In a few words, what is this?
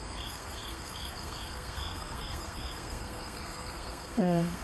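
cricket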